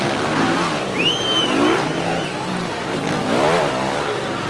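Small dirt bike engines revving, rising and falling in pitch twice, over a steady lower engine drone.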